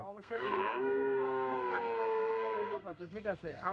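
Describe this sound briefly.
Young Holstein Friesian cattle mooing.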